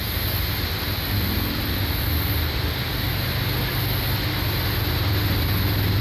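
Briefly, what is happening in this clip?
Wind buffeting the microphone.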